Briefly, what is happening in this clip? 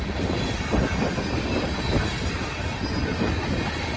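Freight cars of a long CSX train rolling past.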